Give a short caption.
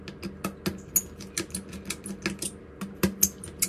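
Many small, irregular clicks and taps of hand tools and parts being handled on a smartphone, like tweezers, a screwdriver or a pry tool on plastic, glass and metal. A low steady hum runs beneath.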